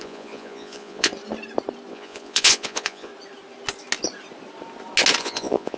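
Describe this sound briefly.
Irregular sharp clicks, cracks and knocks as bamboo is split into strips with a steel carving knife and the knife and bamboo pieces are handled and set down on a tiled floor.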